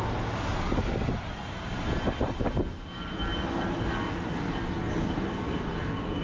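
Wind buffeting the microphone: a steady, choppy low rumble.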